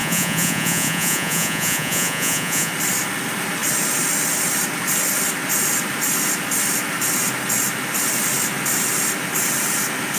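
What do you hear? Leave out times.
Steady hiss of air bubbling up through a water-filled clear tube fed by an air hose.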